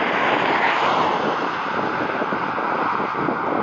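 Jet airliner engines passing by: a steady rushing noise, with a whine that slowly drops in pitch after about a second.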